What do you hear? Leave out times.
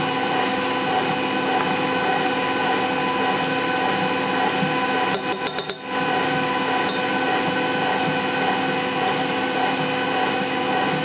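KitchenAid Professional HD stand mixer running steadily, its motor and gears whining as the beater mixes flour in the steel bowl.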